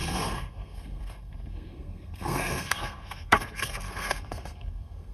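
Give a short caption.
Paper pages of a softcover colouring book being turned by hand.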